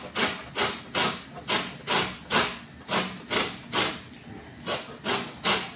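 Orange peel being grated on a metal box grater: about fourteen quick scraping strokes, roughly two a second, with a couple of short pauses, zesting the orange.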